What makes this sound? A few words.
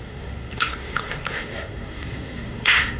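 lighter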